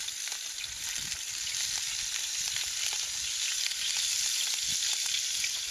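Whole unscaled perch frying in vegetable oil in a hot pan over a campfire: a steady sizzle with scattered small crackles, growing a little louder about two seconds in.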